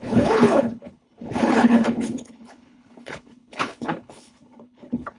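Suitcase zipper pulled open in two long runs, followed by a few light clicks and knocks as the case is handled.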